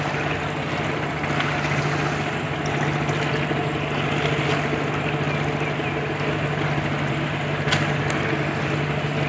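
Steady low hum of a moored ship's machinery running, over a constant wash of harbour background noise.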